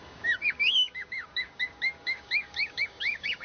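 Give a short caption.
Cockatiels chirping.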